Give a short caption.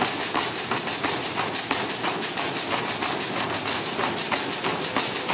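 A large drum corps of snare drums and bass drums playing together in a fast, dense, continuous rhythm.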